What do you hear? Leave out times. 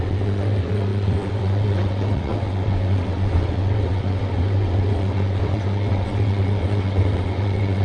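Sangiorgio S5510I front-loading washing machine tumbling a load of sheets in water, with a steady motor hum and the sound of the turning drum.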